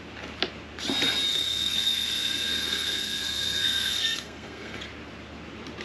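Small electric screwdriver or drill running for about three and a half seconds, a steady high-pitched whine that dips slightly in pitch just before it stops. A single sharp click comes just before it starts.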